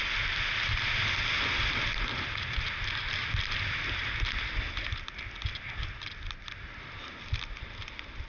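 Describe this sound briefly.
Wind rushing and buffeting over a helmet-mounted action camera's microphone while skiing fast through deep powder, with the hiss of skis through the snow and scattered knocks.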